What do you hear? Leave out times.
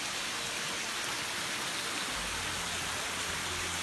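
Water pouring and splashing down the stepped basins of a stone grotto fountain.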